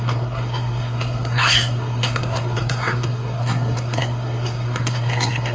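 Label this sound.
spoon and bowl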